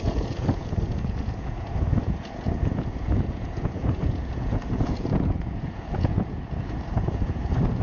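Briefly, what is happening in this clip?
Wind buffeting the microphone of a homemade electric go-kart moving along a paved path, with an uneven low rumble throughout.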